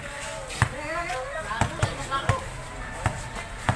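Basketball bouncing on a concrete court, several sharp bounces at uneven intervals during play, with voices calling out between them.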